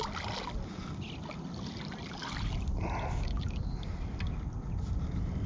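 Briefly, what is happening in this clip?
A hooked crappie splashing at the surface and a landing net worked through the water beside an aluminum boat, with scattered short splashes and knocks.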